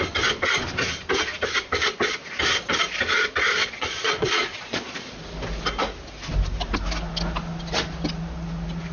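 Steel flat trowel scraping over a fleece sealing collar bedded in waterproofing compound on a wall, in a quick run of short smoothing strokes that stop about four and a half seconds in. After that only a faint steady low hum.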